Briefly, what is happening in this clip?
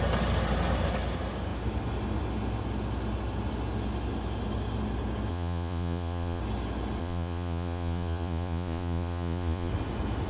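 John Deere combine running steadily.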